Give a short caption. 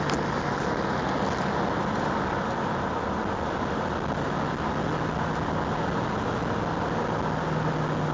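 Steady road and engine noise inside a vehicle's cabin while cruising at highway speed, with a constant low hum under it.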